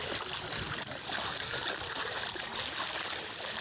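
Shallow floodwater on a path trickling and splashing, with many small splashes close by. A brief high hiss comes near the end.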